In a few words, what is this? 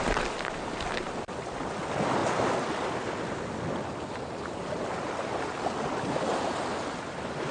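ocean waves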